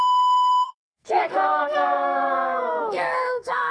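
Colour-bar test tone: a loud, steady 1 kHz beep that cuts off abruptly about a second in. After a brief silence, a voice holds a long note that falls in pitch, and more voice follows.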